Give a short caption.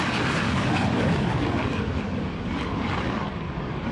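CF-18 Hornet's twin General Electric F404 jet engines at full power just after takeoff: a loud roar with crackling as the jet passes.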